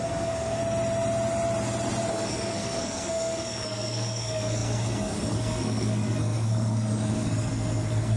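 Mitsubishi Fuso dump truck's diesel engine climbing a grade as it passes close by. It is a steady drone that gets heavier about halfway through, with a steady high whine over it and hiss from tyres on the wet road.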